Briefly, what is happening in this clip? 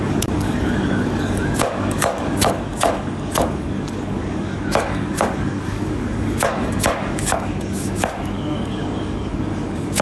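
Chef's knife chopping tomatoes on a white plastic cutting board.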